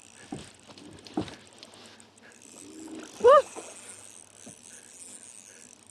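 An angler plays a hooked bass from a boat: a few faint knocks and clicks of rod and reel handling over a steady high hiss. About halfway through comes a short, rising vocal exclamation.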